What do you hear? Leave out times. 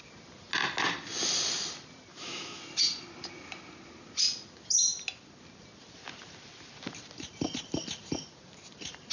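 Scattered clicks and knocks from handling small engine parts and fuel lines around a quad bike's carburetor.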